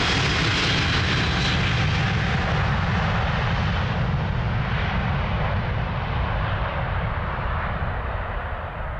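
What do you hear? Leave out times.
Airbus A350-900's Rolls-Royce Trent XWB turbofans at takeoff thrust during the takeoff roll.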